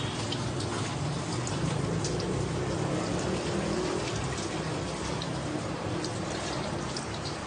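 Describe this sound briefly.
Water dripping and trickling from a white T-shirt being dipped in dye for tie-dyeing: scattered drips over a steady wash of noise.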